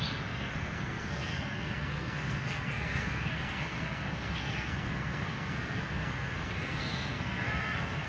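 Steady low rumble of city traffic, with a few faint bird calls over it, crows among them.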